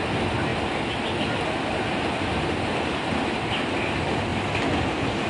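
Steady, even rushing noise like rain or water, with a few faint short high chirps.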